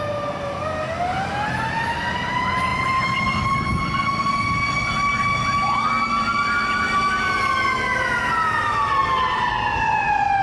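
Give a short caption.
Fire truck sirens on a response, with two wailing sirens gliding slowly up and down and overlapping over the truck's road and engine noise.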